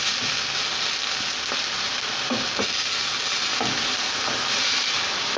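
Pieces of haddock coated in green curry paste sizzling steadily in a stainless steel frying pan, with a black plastic slotted spatula stirring them and knocking against the pan a few times.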